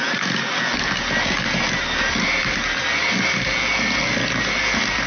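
Electric hand mixer running on low speed, its beaters creaming butter, sugars and peanut butter into a stiff dough in a plastic bowl. A steady motor whine runs under irregular knocks from the beaters.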